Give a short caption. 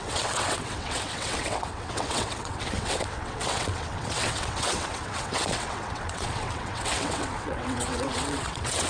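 Footsteps walking through dry leaf litter on a woodland path, a short rustle with each step at an uneven walking pace.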